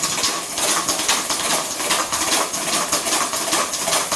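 Wire whisk beating a thickening egg-yolk cream in a stainless-steel bowl, a quick rhythmic swish and scrape of about three strokes a second. The cream is being beaten cold until it turns thick.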